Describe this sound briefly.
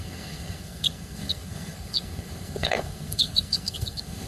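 Chabo (Japanese bantam) chicks peeping in short, high cheeps scattered throughout, while brooding under a hen, with a few louder short clucks from the hen.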